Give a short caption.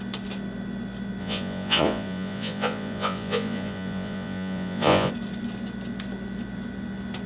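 Spoon scooping thick tomato sauce out of a plastic blender cup and spreading it on a pizza crust.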